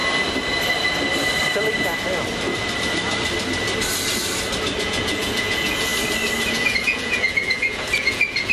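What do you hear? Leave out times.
Class 455 and Class 377 electric multiple-unit trains on third-rail track: one pulls away while the other runs into the platform, with a steady high whine over rolling rumble.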